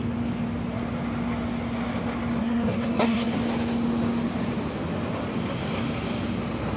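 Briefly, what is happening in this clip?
Roadside traffic noise: a steady rumble of road vehicles with a low, steady engine hum that comes and goes.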